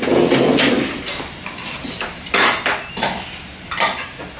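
Eating sounds at the table: a loud muffled burst in the first second, then a few short sharp knocks of a metal spoon against an earthenware soup bowl.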